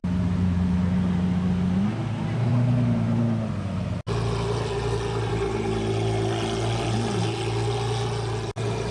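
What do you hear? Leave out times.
Lamborghini Aventador SV's 6.5-litre V12 idling loudly, with a few short revs that rise and fall back to idle.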